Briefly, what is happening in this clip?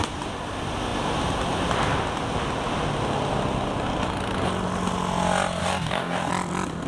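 Quad (ATV) engine running at speed, its note stepping and sliding up and down with throttle and gear changes, with wind rushing over the helmet-mounted microphone.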